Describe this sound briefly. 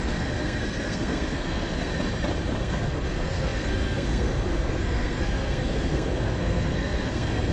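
Freight train cars, covered hoppers and tank cars, rolling past close by: a loud, steady noise of steel wheels running on the rails.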